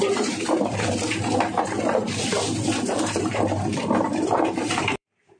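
Electric drum-type poultry plucker running: a steady motor hum under the slapping and clattering of a wet chicken tumbling against the rubber plucking fingers on the spinning plate, with water splashing. The sound cuts off suddenly about four and a half seconds in.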